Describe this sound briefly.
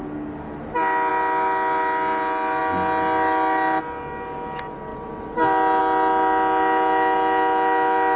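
A boat's horn sounding three long blasts, each a chord of several steady notes.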